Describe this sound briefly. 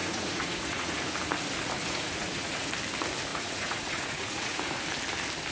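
Heavy rain pouring onto tiled paving and a garden: a steady, dense hiss of drops splashing on the tiles, with scattered individual drop ticks.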